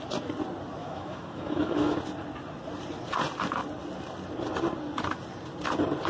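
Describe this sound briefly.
Hands kneading, squeezing and crumbling a wet, gritty cement and sand mix in a plastic tub: irregular sharp clicks and crackles of grit, with short scratchy swishes as handfuls are worked and dropped.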